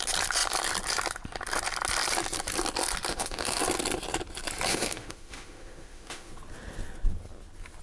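Foil-lined wrapper of a Topps baseball card jumbo pack being torn open and crinkled by hand. The dense crackling dies down to fainter rustling about four and a half seconds in.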